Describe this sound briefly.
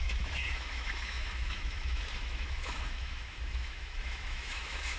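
White water rushing and churning around a sea kayak's hull, with a few brief splashes along the way. Wind buffets the microphone, adding a steady low rumble.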